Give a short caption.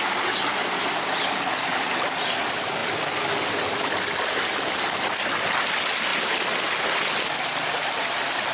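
Fast-flowing floodwater rushing and churning steadily, a loud unbroken wash of moving water.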